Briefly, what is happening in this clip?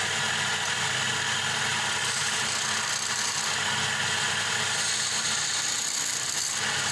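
Wood lathe motor running steadily while a hand-held turning chisel cuts a spinning wooden spindle, a hiss of cutting that comes and goes as the tool is worked along the wood.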